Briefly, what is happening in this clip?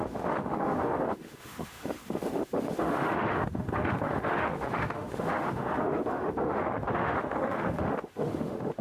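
Wind buffeting a phone microphone in loud, uneven gusts.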